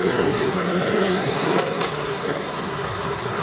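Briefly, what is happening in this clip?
Fantom Fury upright vacuum cleaner running while pushed over carpet: a steady motor hum and rushing airflow.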